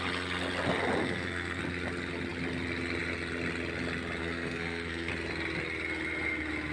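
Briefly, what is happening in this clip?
Nissan TD27 four-cylinder diesel engine running steadily at speed, driving a wooden river boat, with water rushing and splashing along the hull.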